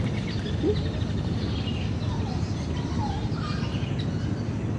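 Birds chirping in scattered short calls over a steady low background rumble of outdoor ambience.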